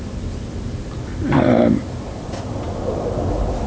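A man's single hesitant "uh" about one and a half seconds in, over a low, steady room hum.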